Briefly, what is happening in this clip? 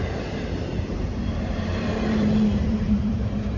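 Norfolk Southern intermodal freight train, double-stack container cars rolling past close by: a steady rumble of wheels on rail.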